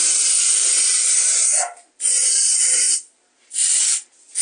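Aerosol can of gloss white spray paint hissing in four bursts: a long spray of about two seconds, one of about a second, then two short ones.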